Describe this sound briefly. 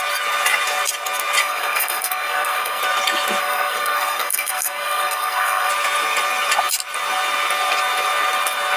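Scattered sharp clicks of small metal pliers and metal keychain hardware (screw eyes and rings) being handled while fitting them into resin keychain discs, over a faint steady hum.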